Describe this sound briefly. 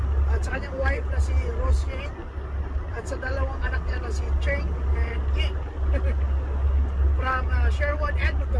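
Semi-truck's diesel engine running with a steady low rumble, heard from inside the cab.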